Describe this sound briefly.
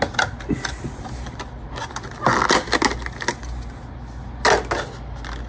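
Thin clear plastic card tray from a Pokémon collection box crackling and clicking as it is handled and the cards are pried out of it, with scattered sharp snaps, three of them louder than the rest.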